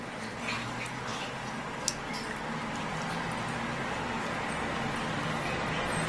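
A thin stream of water running from a tap into a sink while a cat laps at it, with soft irregular clicks of licking and one sharper click about one and a half seconds in. The running-water noise grows steadily louder toward the end.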